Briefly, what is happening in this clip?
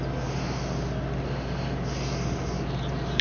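Heavy diesel engine running steadily with a deep, even drone.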